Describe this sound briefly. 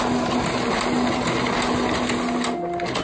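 Fuji Xerox ApeosPort-IV colour copier's document feeder and scanner running as they pull a five-page document through: a steady motor hum with a rapid series of clicks.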